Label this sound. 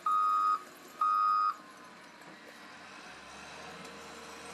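reversing alarm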